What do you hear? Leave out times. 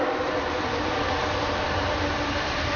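A diesel locomotive horn sounds two long blasts.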